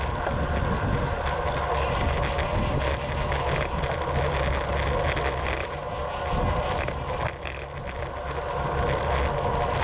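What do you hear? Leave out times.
Road bike riding fast in a group: steady wind noise on the camera with tyres humming on the asphalt, dipping briefly a few times.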